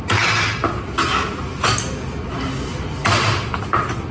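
Kitchen knife chopping through roast pork ribs: about six sharp chops, irregularly spaced, as the blade cuts through the bone.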